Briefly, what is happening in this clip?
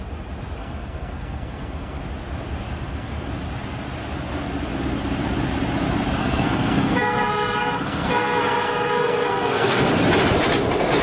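Diesel locomotive's multi-tone horn sounding two blasts over a steady low rumble.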